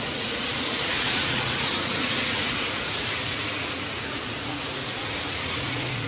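Heavy rain falling, a dense steady hiss that swells a little about one and a half seconds in, with a faint low hum beneath it.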